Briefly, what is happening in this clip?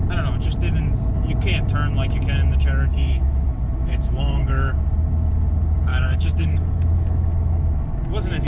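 Jeep Cherokee XJ heard from inside the cabin while driving: a steady low engine and road drone under a man's talking.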